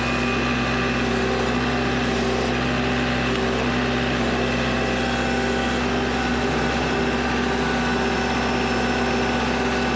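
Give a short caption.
Kubota L4701 compact tractor's four-cylinder diesel engine running at a steady speed close by while its front-loader grapple picks up logs.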